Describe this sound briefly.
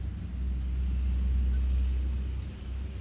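Steady low rumble throughout.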